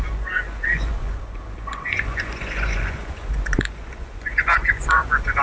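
Indistinct, muffled voices of people talking, with no words clear, over a low steady rumble. There is a sharp click about three and a half seconds in.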